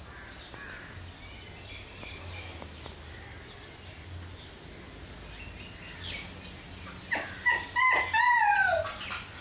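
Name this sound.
animal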